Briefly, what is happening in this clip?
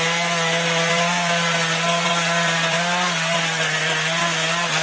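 Chainsaw running while cutting into a big tree trunk.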